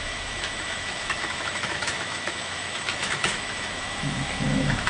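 Scattered keystrokes on a computer keyboard as login details are typed in, over a steady hiss with a thin high whine.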